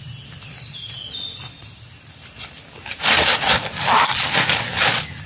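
Dry leaf litter and undergrowth crackling and rustling under a forager's movements, in one loud burst of about two seconds starting a little past halfway.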